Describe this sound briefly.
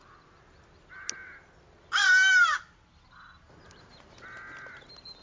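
Crow cawing.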